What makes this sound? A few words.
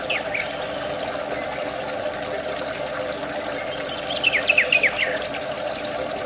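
water and bird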